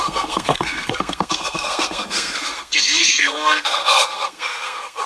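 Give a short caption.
A man breathing hard and fast close to the microphone.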